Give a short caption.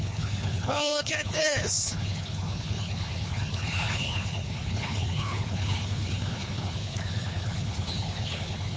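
A parade-route police siren.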